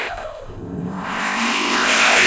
Subaru Impreza STI near drive around to the right
impreza, near, Subaru